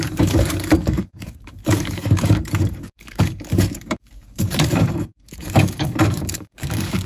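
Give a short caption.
Plastic refrigerator drawers and food items being handled: repeated thunks and knocks in quick clusters.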